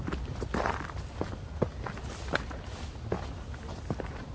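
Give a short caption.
Footsteps of a person walking over sand, grit and stone slabs, an irregular series of short steps.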